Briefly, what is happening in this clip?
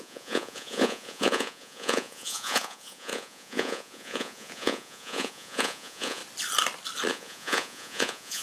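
Clear ice cubes being bitten and chewed, close to a clip-on microphone.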